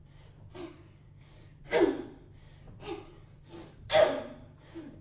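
A woman gasping hard: a string of sharp, noisy breaths, about seven in all, the loudest about two and about four seconds in.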